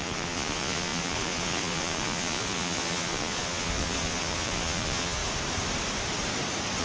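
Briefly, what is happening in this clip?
Fast muddy floodwater rushing and churning down a flooded street: a loud, steady rush of turbulent water.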